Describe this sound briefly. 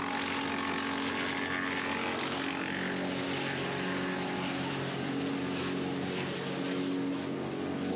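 Wood chipper engine running at a steady speed.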